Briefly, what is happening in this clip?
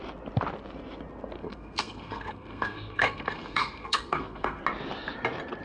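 A wooden spoon knocking and scraping in a rice bowl while scooping rice.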